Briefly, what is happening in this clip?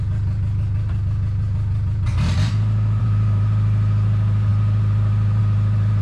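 An engine running steadily.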